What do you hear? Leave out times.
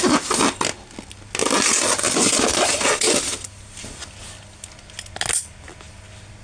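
Cardboard box and styrofoam packing insert scraping and rubbing as they are handled and pulled apart, with plastic wrapping crinkling, in irregular bursts separated by short pauses.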